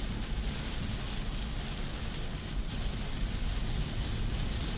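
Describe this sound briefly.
Torrential rain beating on a moving car's roof and windshield, with tyres hissing through water on the road: a loud, steady noise heard from inside the car.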